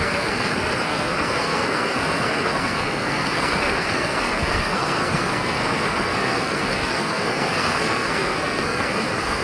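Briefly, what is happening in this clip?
Fast mountain river rushing over rocks in a steady, even wash of white water.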